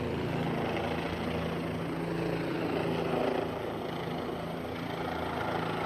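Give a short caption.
Helicopter hovering overhead, its rotor and engine running with a steady beat.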